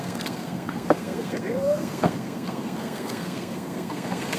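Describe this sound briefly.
Steady low hum of a tour boat's engine under wind and water noise.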